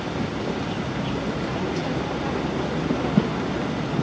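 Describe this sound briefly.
Steady outdoor background noise: indistinct distant voices and road traffic.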